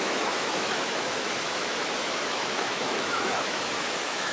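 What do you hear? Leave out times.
Waterfall cascading down a rock cliff: a steady, loud rush of falling water.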